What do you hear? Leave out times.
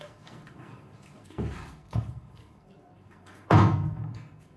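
Sharp hollow smacks of an empty plastic water bottle being swung against people, about five in all.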